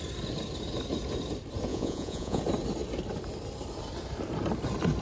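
Footsteps crunching and rustling through dry fallen leaves, with a sharper thump about five seconds in.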